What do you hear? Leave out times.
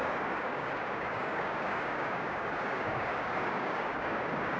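Steady, even crowd noise from a large gathering in a reverberant church, a continuous rush with no single voice standing out.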